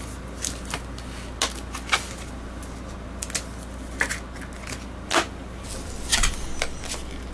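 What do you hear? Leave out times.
Trading cards and their packaging being handled: scattered soft slides and taps of cards and short rustling, tearing and crinkling sounds of wrappers, separated by quiet gaps.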